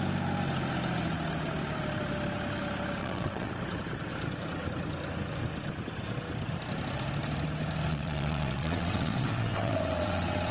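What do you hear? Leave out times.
Diesel engines of a JCB 3DX backhoe loader and a tractor running close by. The engine note steps up and down several times as the backhoe digs and loads soil, and a higher whine slides in pitch now and then.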